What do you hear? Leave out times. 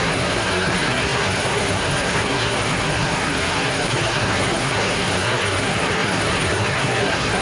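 Steady cockpit noise of an Airbus A319 taxiing at low speed: jet engines at taxi idle and air-conditioning airflow heard from inside the flight deck, even and unbroken.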